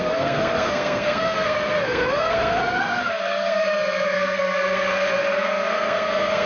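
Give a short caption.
Realacc XS220 FPV racing quadcopter's motors and propellers whining, heard from its onboard camera.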